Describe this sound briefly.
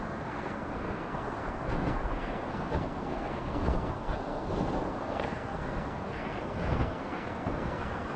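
Steady rushing wind noise on an action camera's microphone while a KTM 390 Adventure is ridden off-road, its engine running underneath, with a couple of brief louder bumps.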